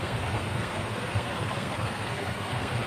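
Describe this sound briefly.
Steady rushing noise of water flowing in a small ditch, even and unbroken, with a faint high steady hiss above it.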